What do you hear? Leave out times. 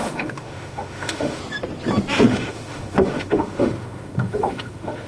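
Wind-driven waves slapping and knocking against the side of an aluminum jon boat, in irregular taps and thumps.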